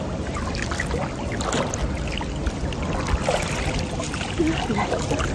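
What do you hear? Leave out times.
Swimming-pool water splashing and trickling, a steady wash of water with small splashes throughout.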